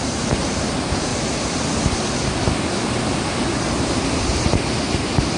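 Steady rush of a small waterfall cascading over stone steps into a river, with a few faint knocks.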